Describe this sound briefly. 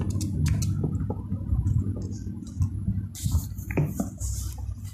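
A puppy gnawing a chew stick on a fabric blanket: faint, scattered clicks and taps.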